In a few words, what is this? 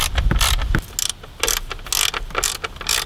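ratchet wrench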